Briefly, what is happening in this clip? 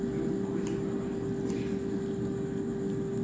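Air fryer running: a steady hum with a fan whir.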